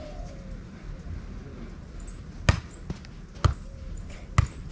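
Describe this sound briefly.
A volleyball rally.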